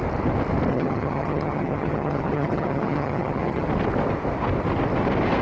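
Wind buffeting the microphone over sea waves washing and foaming against shoreline rocks.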